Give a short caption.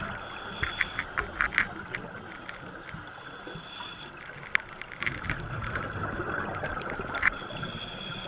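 Underwater breathing of a scuba diver through a regulator.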